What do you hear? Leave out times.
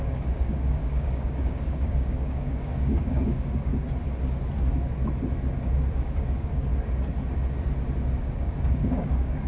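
Steady low rumble of a class 350 Desiro electric multiple unit on the move, heard from inside the passenger saloon, with a few light knocks from the track.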